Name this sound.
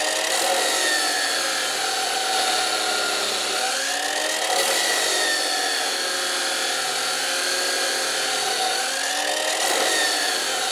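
chop saw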